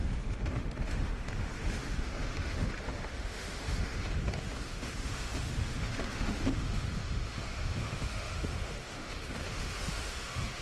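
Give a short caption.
Wind buffeting the microphone during a mountain-bike ride.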